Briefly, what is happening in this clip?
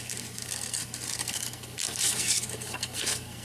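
Scissors snipping through paper, a handful of short separate cuts with a light rustle of the sheet.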